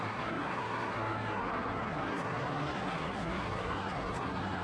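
Street traffic noise: a steady rush with the low hum of a double-decker bus engine running as the bus drives along the road.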